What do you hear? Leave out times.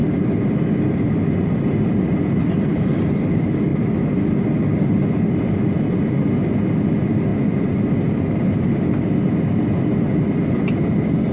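Steady cabin roar of a Boeing 737-800 in flight, heard inside the cabin beside its CFM56-7B turbofan engine: a deep, even rush of engine and airflow noise with a thin steady whine above it. A few faint ticks sound now and then.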